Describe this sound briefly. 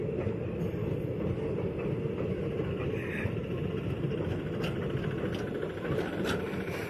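Blue passenger coaches of an Indian Railways express passing close by, their wheels running on the track in a steady low rumble.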